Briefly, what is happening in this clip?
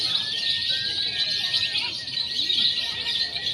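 Many caged lovebirds chattering and trilling together in a dense, continuous high-pitched chorus, with a thin steady whistle-like tone above it that dips in pitch now and then.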